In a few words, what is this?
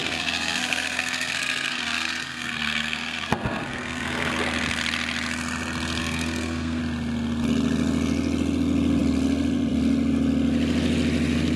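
engine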